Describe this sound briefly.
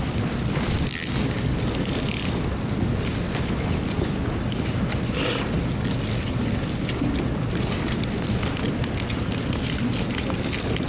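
Many abacuses clicking at once, a dense, irregular clatter of beads flicked by many hands, with short rustles of paper sheets now and then.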